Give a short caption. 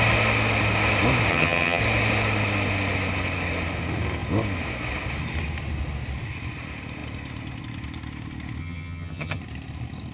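Sport motorcycle under way with a strong rush of wind noise.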